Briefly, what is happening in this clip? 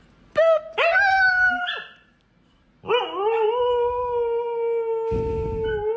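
A husky howling.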